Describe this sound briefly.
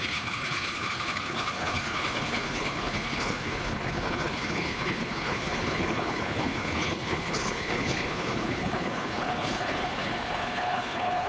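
Train rolling past on the rails: a new Pesa ATR220 multiple unit being hauled by an E.652 electric locomotive, with steady wheel-on-rail rumble and scattered clicks over the rail joints.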